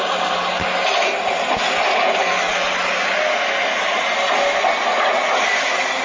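Huina RC excavator's small electric motors whirring as the boom and bucket move, with a few sharp clicks about one and two seconds in, over a steady hiss.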